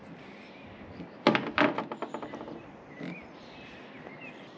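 Caulking gun working as sealant is pressed around bolts on a van roof: two sharp clunks about one and a half seconds in, then a quick run of fading clicks, and a softer knock a little later.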